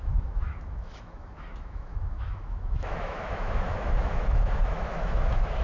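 Short, scattered bird calls of the waterfowl kind over a low rumble of wind on the microphone. About two and a half seconds in, this gives way abruptly to a louder, steady rush of wind noise.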